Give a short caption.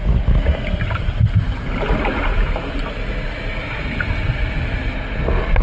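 Underwater noise heard through a camera's housing on a speargun during a freedive.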